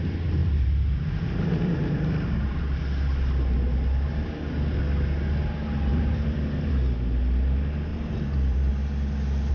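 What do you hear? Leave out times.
Snowmobile engine running under way, heard from the rider's seat, its pitch rising and falling as the throttle changes, with a brief knock late on.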